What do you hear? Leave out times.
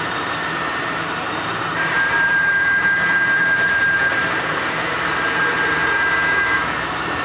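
1998 Haas VF-2 CNC vertical machining center running with its table and spindle head moving: a steady mechanical whine and hum.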